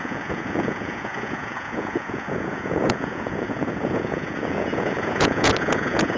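Car and traffic noise in dense slow traffic: a steady rumble of engines and tyres. About five and a half seconds in comes a run of sharp clicks.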